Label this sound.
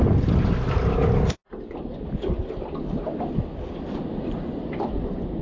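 wind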